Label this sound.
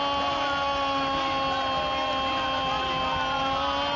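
commentator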